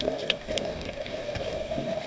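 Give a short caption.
Underwater ambience heard through a GoPro's waterproof housing: a steady muffled rush of water with many faint scattered crackles and clicks.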